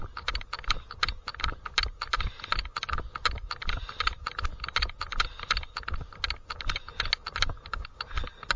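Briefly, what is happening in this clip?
A trail runner's footsteps on a mountain path: a steady, even rhythm of footfalls, each a low thud with sharp clicks on top.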